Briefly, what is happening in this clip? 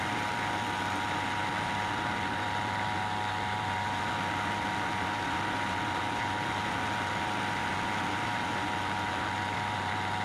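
Hafco AL336 metal lathe running steadily while its tool turns a taper on a metal bar, with a constant high whine over a low hum.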